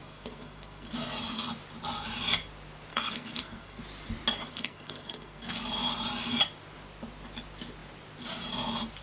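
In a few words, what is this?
knife sharpening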